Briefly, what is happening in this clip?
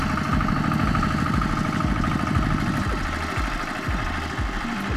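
Single-cylinder diesel engine of a Kubota RT120 two-wheel walking tractor running steadily with an even, repeating knock while it pushes a straw-gathering rake.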